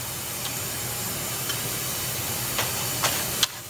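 Metal spoon clicking lightly a few times against a stainless steel pot as it works stew into bread, over a steady hiss with a low hum that drops away about three and a half seconds in.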